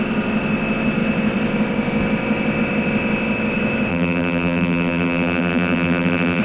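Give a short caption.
Super-speed tire test wheel spinning an ordinary tire against a large drum: a steady mechanical whine and hum that slowly grows louder as centrifugal force builds heat and distortion in the tire.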